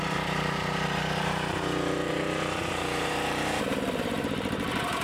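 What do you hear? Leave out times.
Small portable generator engine running steadily.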